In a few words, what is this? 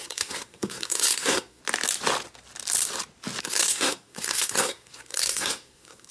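slime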